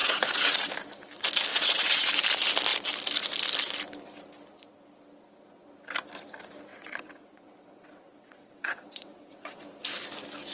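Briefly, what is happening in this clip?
Foil and plastic blind-bag packaging being torn open and crinkled by hand, along with a small cardboard box being opened, in several long stretches of rustling with short quiet gaps between.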